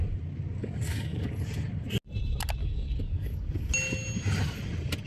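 Road traffic rumble from a moving car, with two short high-pitched beeps of a horn or bell in the second half.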